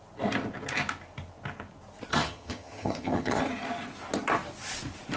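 K'nex plastic rods and connectors clicking and knocking as they are handled and snapped together on a wooden tabletop, in irregular clicks with the sharpest one a little over two seconds in.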